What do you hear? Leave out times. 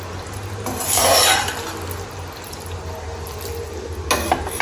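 A metal spoon stirring cooked okra stew in a speckled granite-coated pan: soft wet stirring with irregular scrapes and clinks of the spoon against the pan, over a steady low hum.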